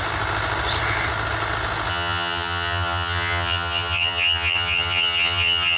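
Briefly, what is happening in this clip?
Distant Fiat 640 tractor's diesel engine running steadily under ploughing load.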